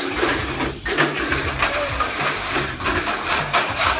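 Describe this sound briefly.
Tamiya Mini 4WD cars running laps on a plastic multi-lane track: small electric motors whirring, with a dense stream of quick clicks and rattles as the cars run through the lanes.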